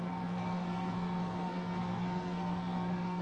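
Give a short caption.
Steady electrical hum of a standing Shinano Railway 115-series electric train's onboard auxiliary equipment: a constant low hum with several fixed higher tones, unchanging in pitch or level.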